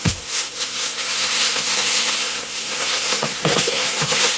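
Thin plastic bag crinkling and rustling as it is handled, with a few light knocks about three and a half seconds in.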